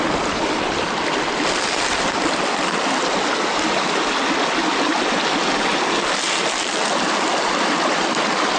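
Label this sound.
creek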